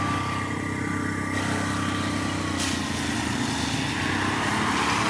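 A motor vehicle's engine running steadily nearby: a continuous low hum with no rise or fall.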